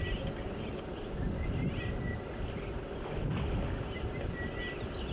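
Bush ambience: a low, uneven rumble of background noise with birds calling over it, short whistled notes repeated several times and a few higher chirps, and a couple of faint knocks or cracks about halfway through.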